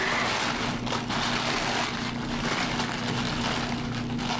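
White tissue paper rustling and crinkling as it is unfolded and pulled apart by hand, an irregular crackle throughout.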